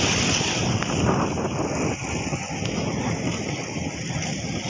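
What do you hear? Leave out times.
Wind buffeting the microphone over a steady rumble of tyres on the road, while the vehicle coasts downhill with its engine switched off.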